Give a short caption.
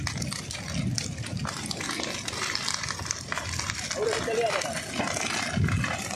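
Field sound of a scrub and forest fire: a steady rushing noise dense with small crackles from the burning dry brush, with faint voices in the background.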